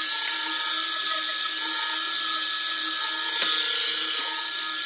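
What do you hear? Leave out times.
Crankshaft belt polisher working the journals of a diesel crankshaft as it turns in a crank grinder, at the first, coarser abrasive-belt stage. It gives a steady machine whine with a regular pulsing.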